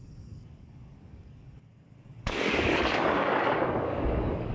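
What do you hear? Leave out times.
Low whispering.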